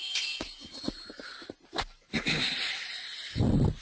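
Scattered sharp clicks and dull low thumps close to the microphone, the sharpest click about two seconds in and a louder, longer low thump near the end.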